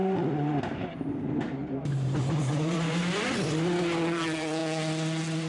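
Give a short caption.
Škoda Fabia R5 and Citroën DS3 R5 rally cars' turbocharged 1.6-litre four-cylinder engines at full throttle, the pitch climbing and dropping with each upshift.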